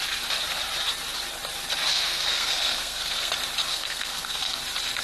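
Outdoor waterhole ambience: a steady high hiss with many small ticks and patters scattered through it, with a brief swell in the hiss about halfway through.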